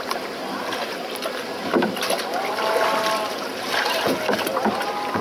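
Wooden rowing boat being rowed, with a knock at each oar stroke about every two and a half seconds over a steady wash of river and background noise.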